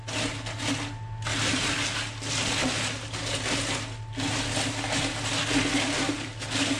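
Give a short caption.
Ice cubes in salted water in a stainless steel sink rattling, crunching and sloshing as steamed mud crabs are pushed down into the ice slurry by hand, in several bouts with brief pauses. A steady low hum runs underneath.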